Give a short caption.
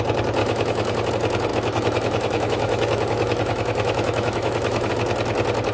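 Domestic sewing machine free-motion quilting with a darning foot and lowered feed dogs, its needle stitching through a cotton-and-batting quilt sandwich.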